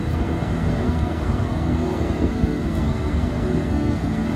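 Truck-mounted crane's engine running steadily under load while it lowers a rail, a dense low drone with a steady hum.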